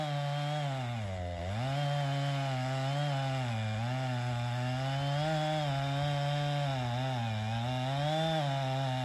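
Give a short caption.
Two-stroke chainsaw running at high revs while cutting through the trunk of a large ash tree.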